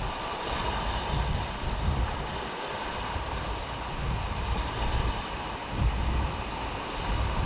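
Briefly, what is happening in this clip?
Wind buffeting the microphone in uneven gusts, over the wash of small waves breaking against shoreline rocks.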